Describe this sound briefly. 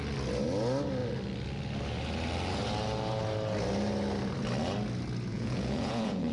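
Demolition derby car's engine revving up and falling back over and over as the car is driven hard, heard from inside the car.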